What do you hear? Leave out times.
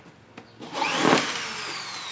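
Cordless drill/driver backing out the casing screws of a TIG welder.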